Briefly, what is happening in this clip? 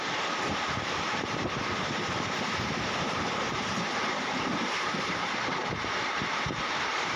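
Express passenger train running at speed, heard from an open coach doorway: a steady loud rumble of wheels on the rails with rapid clattering and rushing air.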